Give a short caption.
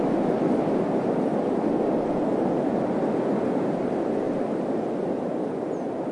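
Steady wind ambience.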